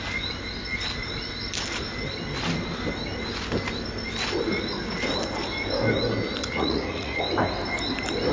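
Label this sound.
insect chorus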